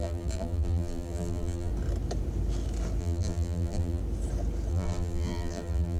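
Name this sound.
ceiling fan parts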